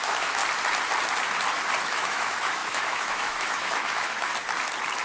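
Audience applauding: many hands clapping, a dense steady patter from the start.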